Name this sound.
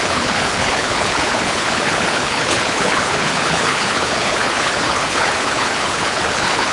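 stream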